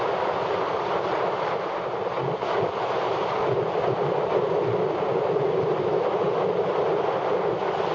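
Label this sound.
motorcycle wind noise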